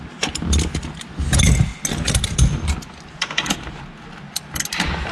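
Irregular metallic clicks and clinks of a hand-held Torx tool working the bolts of a short-shifter mount as they are tightened, loudest about one and a half seconds in.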